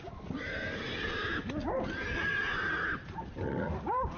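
Wild hog squealing in long, harsh screams broken by short pauses. Shorter rising-and-falling calls come about two seconds in and again near the end.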